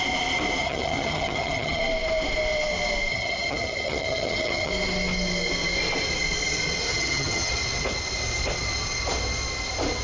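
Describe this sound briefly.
JR Kyushu 303 series electric multiple unit running slowly past at close range, its wheels clicking over rail joints. A motor whine falls in pitch as the train slows, over a steady high-pitched squeal.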